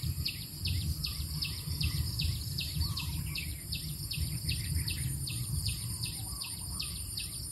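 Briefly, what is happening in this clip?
Outdoor ambience of insects chirping in a fast, even pulse over a steady high insect whine, with scattered short bird calls and a low steady rumble.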